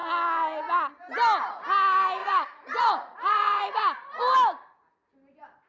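A group of young voices shouting a drinking toast together in unison: a string of loud chanted shouts that break off about four and a half seconds in.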